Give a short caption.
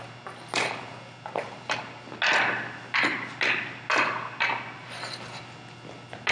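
Hockey stick blade knocking a puck across a gym floor while stickhandling.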